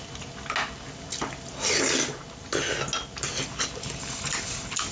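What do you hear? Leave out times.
Close-miked eating: chewing and biting with frequent short wet clicks and smacks, and clinks of spoon and chopsticks against bowls.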